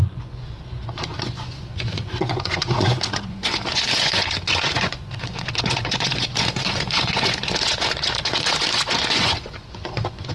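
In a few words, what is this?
plastic bag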